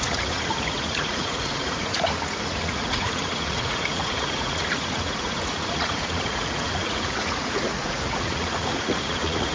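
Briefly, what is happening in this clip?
River water running steadily over rocks in a rapid.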